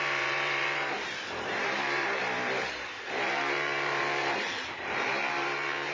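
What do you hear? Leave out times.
Electric rotary hammer chiselling through ceramic bathroom wall tile, cutting the wall open at a detected hot-water-line leak.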